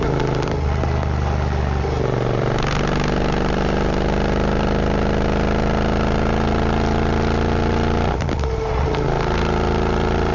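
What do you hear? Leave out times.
Royal Enfield Interceptor 650's parallel-twin engine through AEW TE101 aftermarket exhausts, ridden under load.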